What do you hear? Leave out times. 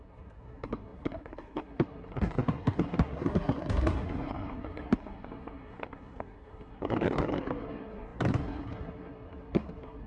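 Aerial fireworks display: shells bursting overhead as many sharp bangs in quick clusters, each trailing off in an echo.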